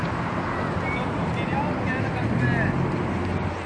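City street ambience: steady road traffic, with the rumble of a vehicle swelling past about a second or two in, and scattered voices of people around.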